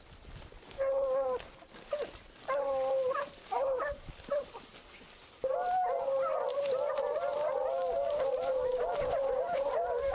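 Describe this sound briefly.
A pack of beagles baying on a scent line. A few separate bays open it.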